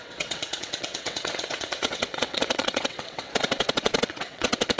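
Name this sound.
paintball marker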